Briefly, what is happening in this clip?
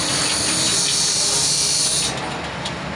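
Stiff plastic brush scrubbing a greasy motorcycle part in a tub of dark oily cleaning liquid.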